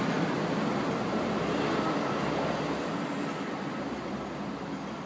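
A fire-service light rescue unit's engine running, its noise fading steadily, as of the vehicle pulling away out of the station.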